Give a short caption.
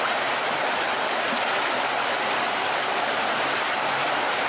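Steady, even rushing noise with no separate sounds standing out.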